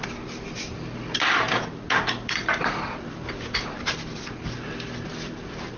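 Metal clicks and knocks from a Beretta 1301 Tactical shotgun being put back together, as the charging handle is pushed into the bolt. The loudest is a sharp knock with a short ring about a second in, followed by several lighter clicks.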